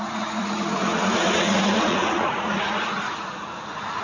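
Airbus A400M's four turboprop engines droning overhead in a low pass: a steady propeller hum under a rushing noise that swells to its loudest about two seconds in and then eases off.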